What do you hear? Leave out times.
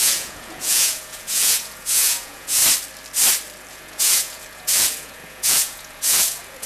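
Short-handled bundle broom of thin stalks sweeping paving stones.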